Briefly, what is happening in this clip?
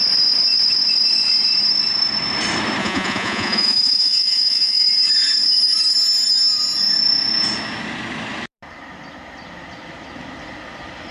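Train approaching and running in.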